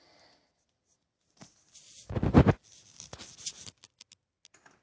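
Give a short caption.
A glass door with slatted blinds being opened.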